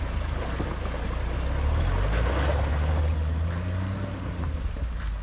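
A car driving on a rough dirt road, its engine and tyres giving a steady low rumble with wind noise over the microphone.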